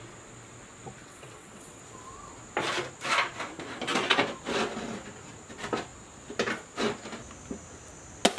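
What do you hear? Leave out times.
Scattered clicks, taps and small rattles of wires, bolts and plastic parts being handled and fitted on a generator's terminal box.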